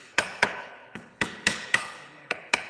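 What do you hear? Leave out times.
Chisel being driven into wood for carving.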